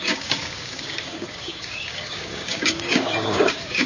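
Shallow pond water splashing and sloshing in short, irregular bursts as a fishing net is gathered and hauled up by hand, with a busier stretch of splashing about three seconds in.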